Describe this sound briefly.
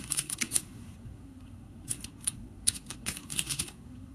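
Typing on a Vortex Core compact mechanical keyboard with clicky Cherry MX Blue switches: rapid keystroke clicks in uneven runs.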